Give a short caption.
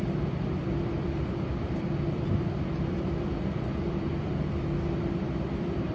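Steady cabin noise inside an Airbus A319 taxiing at low speed: an even hum with a constant low tone.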